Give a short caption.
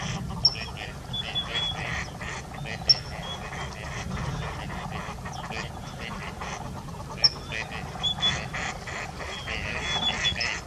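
Gadwall ducks calling: a continuous chatter of quacks and calls, with a few brief, sharp high notes standing out above it, over a steady low rumble.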